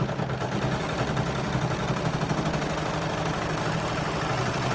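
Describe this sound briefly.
Overlocker (serger) stitching at a steady fast speed.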